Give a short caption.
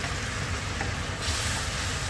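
Chopped onion and garlic sizzling in oil and butter in a frying pan as chicken stock is poured in and stirred with a wooden spoon. A steady frying hiss with a few light clicks and scrapes of the spoon against the pan.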